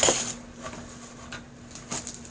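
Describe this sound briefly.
Loose glitter sliding off a tilted sheet of paper and pattering onto a tumbler and the work surface, in a few short rustling rushes.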